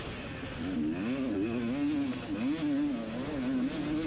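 450cc four-stroke motocross bike engine heard from its own onboard camera at racing speed, its pitch rising and falling again and again as the revs change from about a second in.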